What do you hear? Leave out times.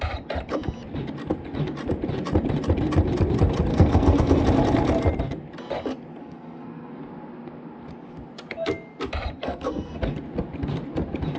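Computerised embroidery machine stitching a satin stitch, its needle running in a fast, even rhythm. It runs in two stretches.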